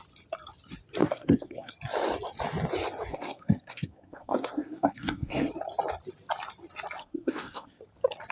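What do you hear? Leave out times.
Two people eating egg curry and rice with their hands: chewing, with soft wet squishes of rice and curry, heard as irregular short clicks and smacks.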